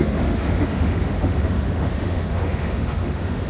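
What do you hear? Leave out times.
CSX freight train rolling past at close range, its cars' wheels rumbling and clacking on the rails.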